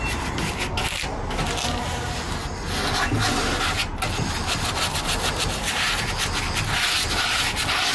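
Bristles of a flat paintbrush rubbing paint onto a wooden panel in short, uneven scrubbing strokes, growing louder near the end.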